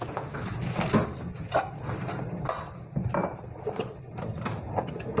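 Chef's knife chopping caisim (choy sum) on a plastic cutting board: a run of irregular knocks of the blade through the stalks onto the board. Later the cut greens are gathered by hand into a stainless steel bowl, with light clinks and rustles.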